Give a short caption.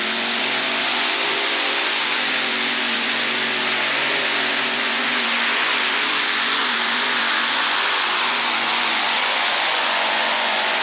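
Unlimited modified pulling tractor making a pull at full throttle.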